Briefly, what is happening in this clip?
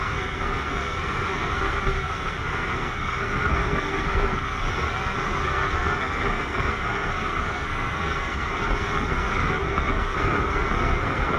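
Wind rushing over a rider-mounted camera on a moving motorcycle, with the Yamaha MT-09's three-cylinder engine running steadily underneath.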